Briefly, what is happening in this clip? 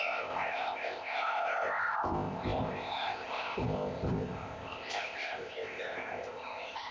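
Several voices shouting and calling out on a football field as a youth play is run.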